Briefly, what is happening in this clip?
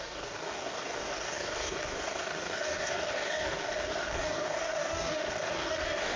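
Mercedes car running with its front wheels turned to full steering lock: a steady mechanical drone that slowly grows louder.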